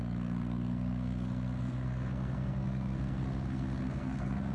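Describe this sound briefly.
Farmtrac tractor's diesel engine running steadily under load as it hauls a heavily loaded sugarcane trolley, growing a little louder as it comes closer.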